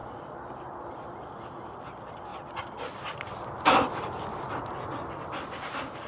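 A black Labrador–whippet mix dog, a tennis ball in its mouth, breathing hard close by as it runs up. There are short scattered clicks and one brief loud burst about three and a half seconds in, as the dog comes right up close.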